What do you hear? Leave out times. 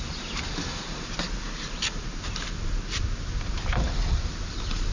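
Scattered light clicks, taps and scrapes of body filler being prepared by hand: a can of metal-filled body filler set down on a diamond-plate toolbox, filler scooped out onto cardboard with a stick and hardener squeezed from a tube, over a low steady rumble.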